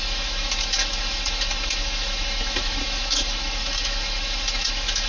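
A steady low hum under a faint hiss, with a handful of small clicks and soft rubbing as a chapstick is worked over a polished steel surface.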